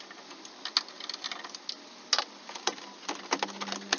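Irregular plastic clicks, knocks and rattles as the Mk6 Ford Fiesta's headlight unit is worked loose from its fiddly fixings by hand, with a denser run of clicks near the end.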